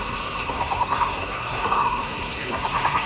Frogs sound, Bird calls
Zoom H2n MS+XY